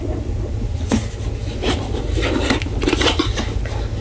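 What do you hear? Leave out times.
Hands handling and opening an album box: scattered light scrapes, taps and rustles, over a steady low hum.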